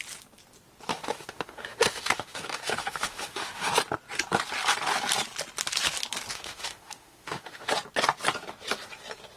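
Plastic shrink wrap and a cardboard trading-card blaster box crinkling and tearing under the hands as the box is unwrapped and opened, in quick irregular bursts.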